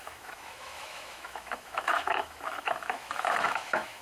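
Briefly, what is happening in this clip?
Offset tin snips cutting into vinyl siding.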